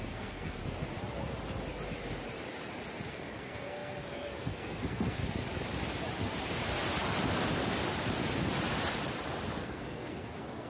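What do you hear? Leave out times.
Ocean surf washing around the shallows.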